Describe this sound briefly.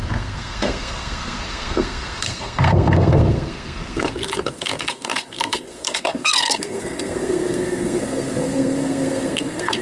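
A cordless DeWalt driver running in short bursts on the screws of a robot mower's plastic underside, between many clicks and knocks of screws, tools and plastic parts being handled.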